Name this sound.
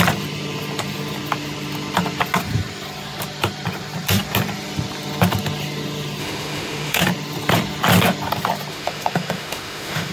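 cordless screwdriver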